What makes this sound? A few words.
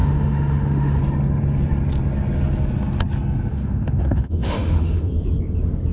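motor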